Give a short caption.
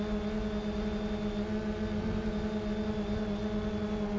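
3DR Solo quadcopter's motors and propellers heard close up from on board: a loud, steady hum with a thin high whine above it, its pitch wavering slightly as the drone flies.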